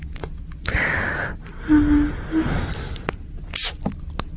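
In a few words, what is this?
breathing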